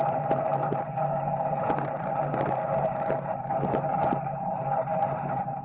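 Street stock car's small-block Chevy V8 running steadily, heard from inside the cockpit, with scattered sharp ticks and knocks over the engine. The engine gets a little quieter near the end.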